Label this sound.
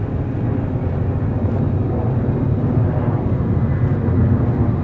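airplane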